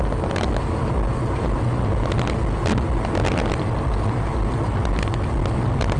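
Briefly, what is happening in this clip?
Road and engine noise inside a moving car, picked up by a dashcam microphone: a loud, steady low rumble with many small clicks and rattles scattered through it.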